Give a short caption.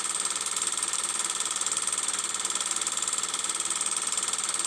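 Film projector running steadily, a fast, even mechanical clatter with a high hiss, laid over silent film footage.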